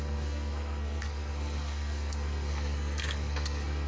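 Light metallic clicks and ticks as a chainsaw chain and a Husqvarna bar are handled and fitted back onto the saw. There are a few scattered single ticks, then a short cluster about two and a half seconds in, over a steady low background hum.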